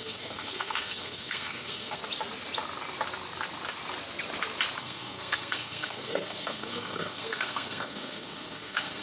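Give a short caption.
Steady, high-pitched insect chorus that never lets up, with scattered faint clicks and small rustles beneath it.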